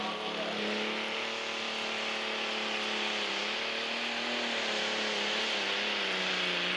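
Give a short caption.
Pro Stock pulling tractor's turbocharged diesel engine at full throttle hauling the weight sled.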